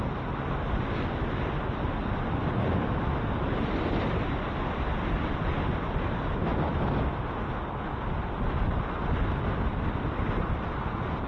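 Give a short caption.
Wind buffeting the microphone of a camera on a moving bicycle, mixed with road rumble, a steady loud rush.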